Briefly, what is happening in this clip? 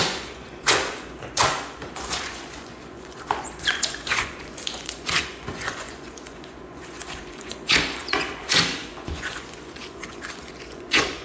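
Hands kneading and squeezing a large mass of glossy slime.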